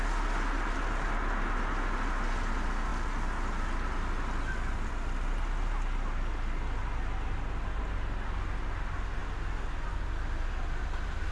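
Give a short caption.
Car driving on wet city streets: a steady low road rumble with a hiss of tyres and surrounding traffic.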